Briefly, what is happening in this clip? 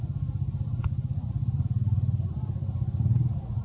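A steady low rumble.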